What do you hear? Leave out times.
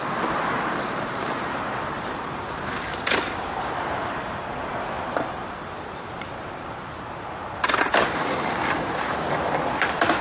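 Skateboard wheels rolling over rough asphalt. Now and then the board clacks sharply against the ground.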